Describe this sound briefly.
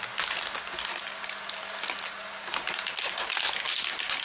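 Water simmering in a steel pot on an induction hob, with a faint steady hum.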